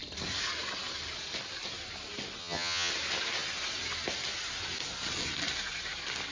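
Scallion, ginger, star anise and Sichuan peppercorns sizzling in hot oil in a wok; the sizzle gets louder about three seconds in as blanched pork trotter pieces go into the pan, with a couple of faint knocks.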